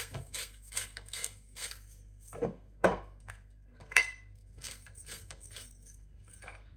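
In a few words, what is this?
spice grinder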